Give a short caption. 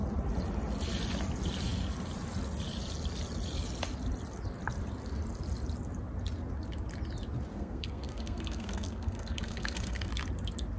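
Water from a garden hose spray nozzle spraying onto and soaking into the soil of a plant pot, with steady splashing and dripping.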